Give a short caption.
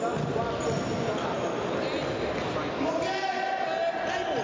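Futsal ball being kicked and bouncing on a hard sports-hall floor, with short high shoe squeaks and players shouting in stretches, all echoing in the hall.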